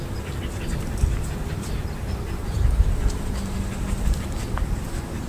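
Dogs panting and moving about, with a few light clicks and a low rumble that is loudest about two and a half seconds in.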